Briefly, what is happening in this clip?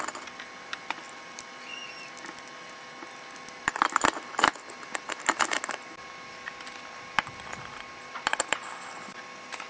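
Metal engine parts clicking and clinking against an aluminium motorcycle crankcase half as the gearbox shafts are fitted and handled, in scattered clusters of sharp taps.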